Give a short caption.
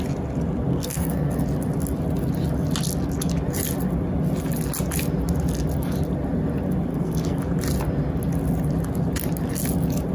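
Damp grated soap shavings crunching and crackling as bare hands squeeze them tightly into a soap ball, in irregular small crackles over a steady low hum.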